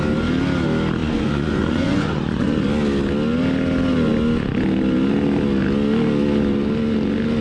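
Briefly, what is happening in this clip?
Single-cylinder two-stroke engine of a Husqvarna TX300i dirt bike under way on a trail, its pitch rising and falling as the throttle is worked.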